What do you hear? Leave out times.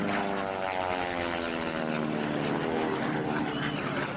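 Piston engine and propeller of a small aerobatic plane flying a low pass, a steady drone whose pitch falls slightly as it goes by.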